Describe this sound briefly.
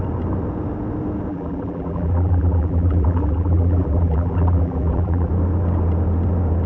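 Cab interior of a Volvo FMX truck cruising on a highway: the steady noise of the diesel engine and the tyres on the road.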